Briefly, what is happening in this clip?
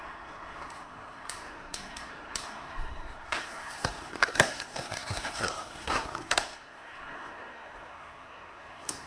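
Hands opening a cardboard box of handlebar grips and taking them out.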